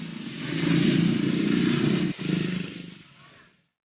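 A vehicle engine passing by: it swells in, is loudest about a second in, then fades away before the end, with a brief dropout a little after two seconds.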